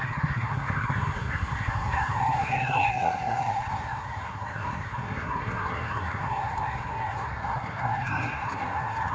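Emergency sirens on passing fire-service vehicles, possibly motorcycles: a slow wail rising and falling every few seconds over a faster, repeated falling yelp, with engine rumble underneath.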